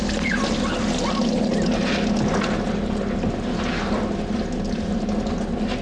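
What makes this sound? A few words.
water tap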